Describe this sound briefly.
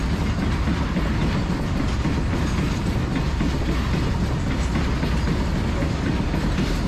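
Freight train running by, a steady loud rumble of wagon wheels on the rails with a light clatter.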